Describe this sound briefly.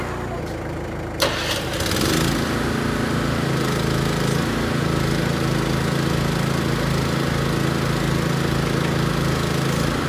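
Forklift engine running and revving.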